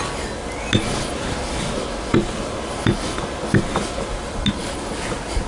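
Wooden rolling pin knocking against a bamboo cutting board as yeast dough is rolled out: seven sharp wooden knocks at uneven intervals.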